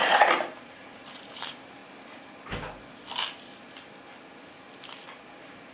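Cardboard ammunition box scraping as the white plastic cartridge tray slides out of it, then a scatter of light clicks and small metallic clinks as the brass .38 Special cartridges shift in the tray and one is drawn out.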